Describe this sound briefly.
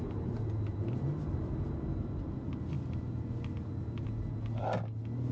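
BMW X3 M40i's 3.0-litre twin-scroll turbocharged straight-six under acceleration, heard from inside the cabin.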